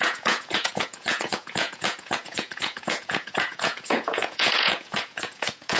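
A deck of oracle cards being shuffled by hand: a quick run of short card slaps and flicks, about five a second, with a longer sliding rush of cards a little after three and a half seconds in.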